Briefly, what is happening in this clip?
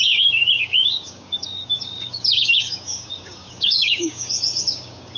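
Wild songbirds singing: a continuous run of high chirps, quick rising and falling notes and short warbled phrases, over a faint steady low hum.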